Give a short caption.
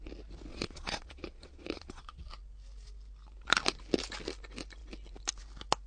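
Loud, close-miked crunching and chewing of hard white chunks of chalk and clay, as a person bites into them and grinds them in the mouth.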